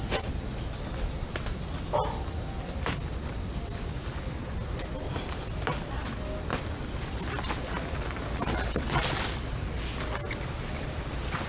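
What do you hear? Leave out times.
A steady, high insect chorus, with scattered sharp snaps and rustles as chaya leaf stalks are cut with a knife and the leaves handled.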